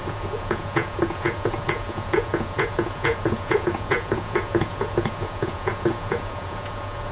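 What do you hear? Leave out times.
A ventriloquist dummy's hinged jaw clacking open and shut.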